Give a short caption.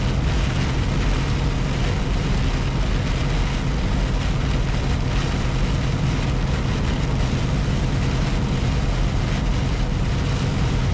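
Heavy rain pouring down in a steady, even downpour, with a continuous low hum underneath and no thunderclaps.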